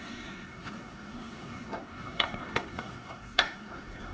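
A few light clicks and taps, about five spread over the few seconds, as a hand works among parts inside a 727 Torqueflite automatic transmission case being taken apart.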